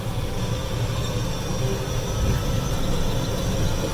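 Golf cart driving along a paved path, heard from the driver's seat: a steady low rumble of motor and tyres.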